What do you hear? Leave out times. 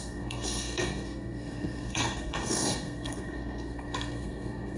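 Spoons and a ladle clinking and knocking against plates and a glass serving bowl during a meal: scattered single clinks.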